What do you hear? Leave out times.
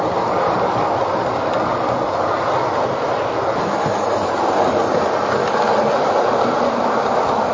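OO gauge model train running along the track.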